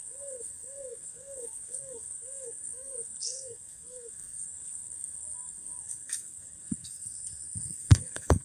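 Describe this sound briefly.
Insects buzz in a steady high drone throughout.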